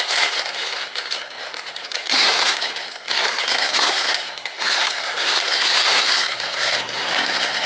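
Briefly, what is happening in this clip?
Thick plastic bag crinkling and crackling as it is handled and pulled open around the parts inside, with a few brief pauses.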